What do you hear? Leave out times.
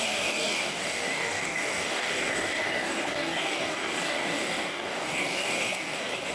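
70mm electric ducted fan of an RC Yak 130 model jet running on the ground as the jet taxis.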